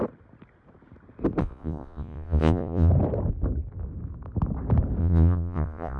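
River water splashing and sloshing over a camera held at the water's surface by a swimmer, with many sharp splashes and heavy low rumbles as the camera dips in and out of the water.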